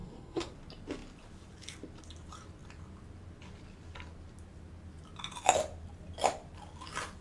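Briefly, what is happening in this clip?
Close-miked biting and chewing of crunchy fried Indian snacks.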